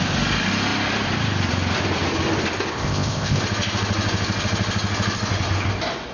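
The small engine of a 1969 Roof Palomino lawn mower mini jeep running steadily under load as the jeep is driven, with a rapid, even firing pulse. It cuts off about six seconds in.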